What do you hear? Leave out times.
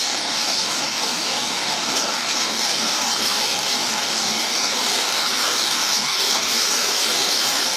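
Tractor engine running with the steady noise of a tractor-drawn harvester working: the lifting share churning through soil and stones and the chain elevator carrying the load.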